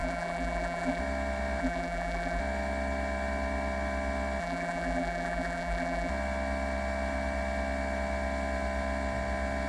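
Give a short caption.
Large face mill on a horizontal machining center cutting an aluminum forging under flood coolant: a steady whine of several tones from the cut over the hiss of coolant spray.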